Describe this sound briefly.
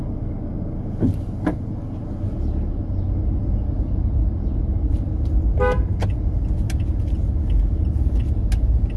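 Low steady rumble of road traffic that slowly grows louder.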